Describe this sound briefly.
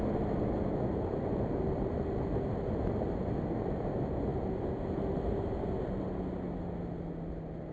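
1991 Yamaha FZR1000's inline-four engine idling between several short throttle blips, the revs sweeping up and down.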